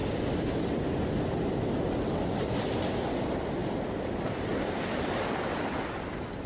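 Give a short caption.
Ocean surf breaking and washing up over sand and around rocks.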